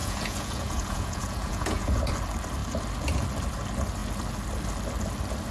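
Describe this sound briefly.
Pan of scampi, mussels and cherry tomatoes simmering in added pasta cooking water: a steady bubbling hiss with a few sharp pops, as the water cooks down into a sauce.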